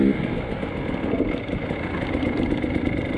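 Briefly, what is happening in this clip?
Dirt bike engine heard close up from on the bike, revving up and down over and over as it is ridden over rough off-road ground, its pitch rising and falling with each opening of the throttle.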